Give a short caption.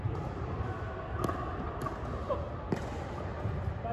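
Pickleball rally: paddles striking the hollow plastic ball and the ball bouncing on the hardwood court, a run of sharp pops at irregular intervals, echoing in a large hall.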